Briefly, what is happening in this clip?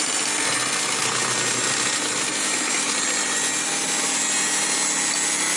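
Electric hand mixer running steadily, its beaters whisking cake batter in a glass bowl, with a few sharp clicks along the way.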